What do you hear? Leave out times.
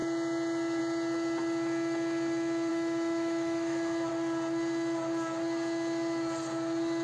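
Wood-Mizer WM4500 industrial band sawmill running: a steady hum at one unchanging pitch.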